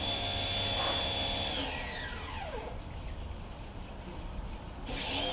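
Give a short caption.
Small high-speed electric power-tool motor, like a drill.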